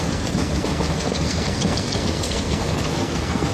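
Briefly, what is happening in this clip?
Indian Railways passenger coaches rolling past at speed, their wheels clattering steadily over the rail joints.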